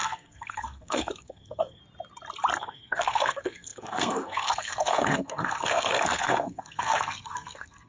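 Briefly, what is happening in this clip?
Muddy water splashing and dripping in irregular bursts as a plastic toy auto rickshaw is swished through it by hand and lifted out to wash it.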